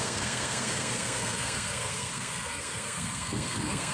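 Wind rushing over the microphone and road rumble from a bicycle riding along a road. A steady low engine hum from nearby traffic fades out about halfway through.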